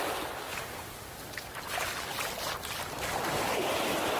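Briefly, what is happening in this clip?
Small sea waves breaking and washing up a sandy beach.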